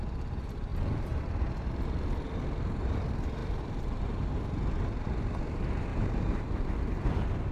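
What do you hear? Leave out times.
Motorcycle engine running at low road speed, mixed with a heavy, even rumble of wind noise on the bike-mounted camera's microphone.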